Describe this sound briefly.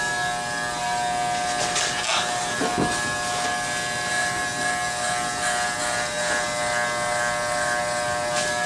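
Electric hair clippers running with a steady buzzing hum as they cut short hair, partly worked over a comb.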